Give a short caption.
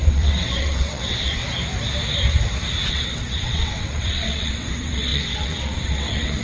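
Dusk insect chorus.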